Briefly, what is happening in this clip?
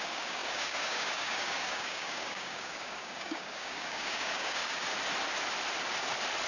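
Ocean surf breaking and washing in over rocks at the shoreline, a steady rush that swells and eases as the waves come in.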